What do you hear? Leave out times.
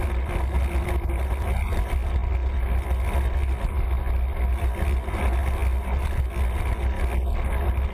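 Steady low wind rumble buffeting the microphone of a moving road-going camera, with road noise over it.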